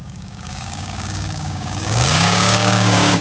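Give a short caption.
Rock bouncer buggy engines revving hard in about six bursts, each pitch sweeping sharply up and falling back, as the buggies claw up a steep rock and dirt hill. Between the bursts the engines run lower.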